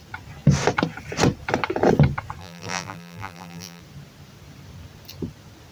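Plastic toys being handled: a doll and small toy accessories knocking and clicking against a plastic dollhouse shelf. There is a quick cluster of clicks and knocks about a second in, then a few scattered clicks.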